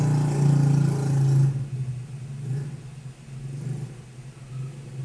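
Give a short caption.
A motor engine running steadily.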